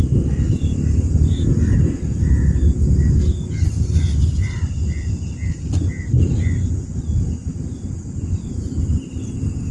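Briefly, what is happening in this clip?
Open-air riverside ambience: a low, uneven rumble like wind noise, with small birds chirping and giving short calls on and off.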